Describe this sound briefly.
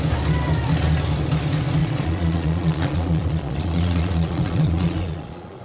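LS1 V8 engine in a 1968 Pontiac Firebird running on its first start-up after the engine swap, a loud low rumble.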